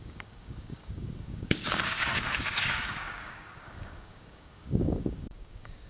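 A single shot from a Winchester Model 94 lever-action rifle in .30-30 about two seconds in, followed by its echo rolling away over about two seconds. A short low rumble comes near the end.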